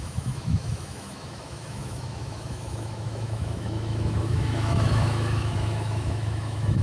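A small motorcycle engine running as it approaches, its steady hum growing louder from about one and a half seconds in and loudest in the second half.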